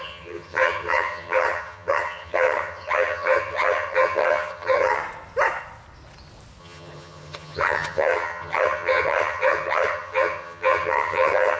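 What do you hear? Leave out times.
A dog barking over and over.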